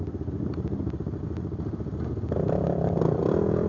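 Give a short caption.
ATV engines running at low speed in a slow-moving line.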